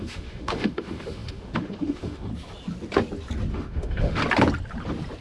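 Water slapping against the hull of a small open fishing boat lying at rest with its outboard raised: irregular splashes and knocks over a low rumble.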